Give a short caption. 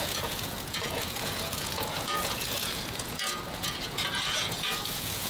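Beaten egg sizzling on a hot flat-top griddle.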